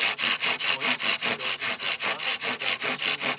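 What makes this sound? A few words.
hand saw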